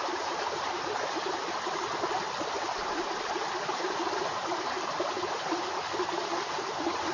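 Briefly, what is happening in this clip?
Shallow, rocky stream flowing over and between stones, a steady sound of running water.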